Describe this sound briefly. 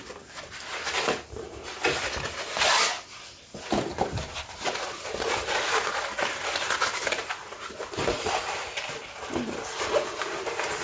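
Rustling and crackling of a rolled diamond-painting canvas and its plastic protective film as it is unrolled and smoothed flat by hand.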